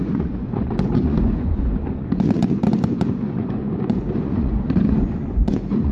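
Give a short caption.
Aerial fireworks bursting: many sharp bangs and crackles in irregular clusters, over a steady low rumble.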